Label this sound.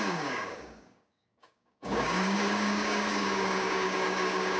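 blender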